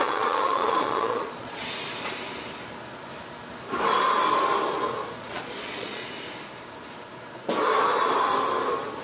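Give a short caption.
A man breathing deeply and forcefully in time with a repeated stretch.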